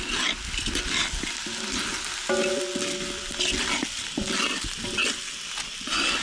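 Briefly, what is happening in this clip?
Rice and duck meat frying in a pot for cook-up rice, sizzling as a spoon stirs and turns it, scraping and clinking on the pot at irregular intervals.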